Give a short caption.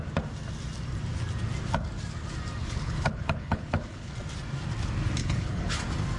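Cleaver chopping meat on a wooden block: sharp strikes in short runs of two to four, over a steady low background rumble.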